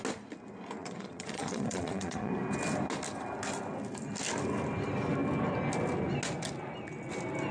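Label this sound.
plastic bottle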